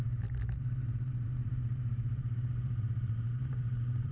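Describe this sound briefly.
Snowmobile engine running, heard from a camera mounted on the sled.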